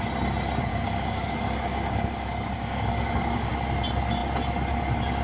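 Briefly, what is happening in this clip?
Road traffic noise.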